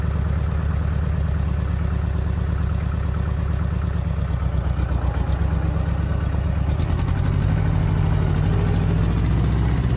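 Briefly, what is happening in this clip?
Small 20-horsepower Allis-Chalmers tractor's engine running loud and steady as the tractor moves under a load of feed sacks.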